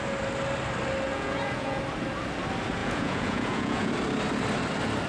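Tractor engines running as tractors drive past, a steady mechanical rumble.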